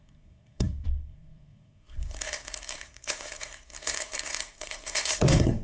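Gan 11 M Pro 3x3 speedcube being turned very fast: a rapid plastic clatter of turns lasting about three seconds. It ends in a loud slap as the hands come down on the stackmat timer to stop it. A soft knock comes about a second in.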